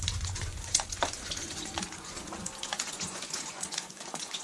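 Water dripping off a roof, scattered drops ticking irregularly, with a couple of sharper clicks about a second in. A low rumble fades out over the first few seconds.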